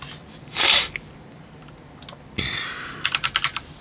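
Typing on a computer keyboard: a quick run of about six keystrokes near the end. A short rushing noise about a second in is the loudest sound.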